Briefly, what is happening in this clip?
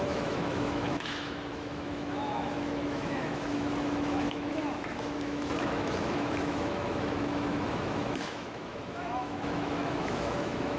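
Ballpark ambience between pitches: indistinct chatter from spectators and players over a steady background hum and noise, with a few faint knocks.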